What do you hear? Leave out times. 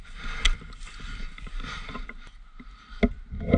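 Handling and movement noise on action cameras carried by a crouching airsoft player: an uneven low rumble with scattered clicks and knocks as the camera-mounted rifle is set down on the grass and moved about.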